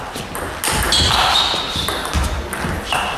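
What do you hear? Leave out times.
Table tennis rally: the celluloid ball clicks sharply off the players' bats and the table in a quick, uneven series of pings, some with a brief high ring.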